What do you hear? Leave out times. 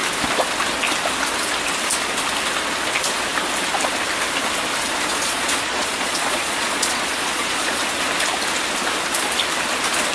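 Steady rain falling through foliage, with single drops hitting leaves as sharp ticks every so often.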